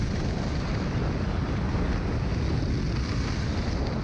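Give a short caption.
Wind rushing over the microphone of a skier's body-worn camera during a downhill run, a loud, steady, deep rush, mixed with skis scraping over groomed snow.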